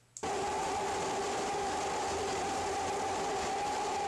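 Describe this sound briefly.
Elevated train running over a steel girder bridge: a loud, steady rumble with a two-note whine.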